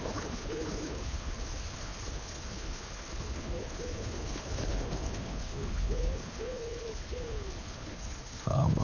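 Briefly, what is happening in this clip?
Heavy rain pouring steadily onto a yard.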